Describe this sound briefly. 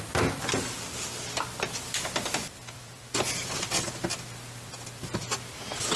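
Hand-tool work under a 4Runner's hood.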